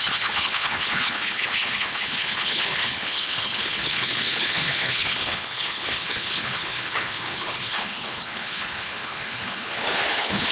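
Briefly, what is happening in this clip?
Chief Steamer 125 steam cleaner wand jetting steam into a car's inner fender well.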